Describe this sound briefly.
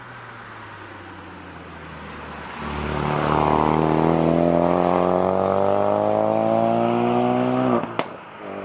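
Ford Focus RS MK3's turbocharged 2.3-litre four-cylinder with a modified exhaust, accelerating hard.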